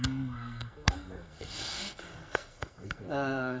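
A man's low, steady hum, sinking slightly in pitch, that stops about a second in. Then come a few sharp taps, a short hiss near the middle and a brief voiced sound near the end.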